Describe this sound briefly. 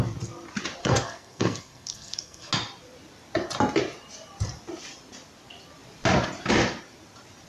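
Irregular knocks and clatters of kitchenware: a plastic spoon and a lid handled against an enamel pan of raw chicken pieces, and the pan being shifted on the counter.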